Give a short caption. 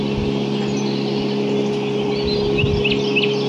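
Dawn chorus: many songbirds singing at once, with overlapping trills and chirps, over a faint steady hum.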